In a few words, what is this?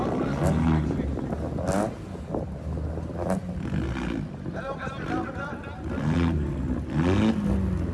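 car engine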